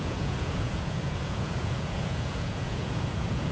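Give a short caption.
Boeing 737-800 jet engines (CFM56-7B turbofans) spooling up.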